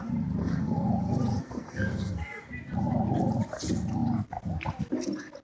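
Dogs play-growling in long low rumbles with short breaks between them.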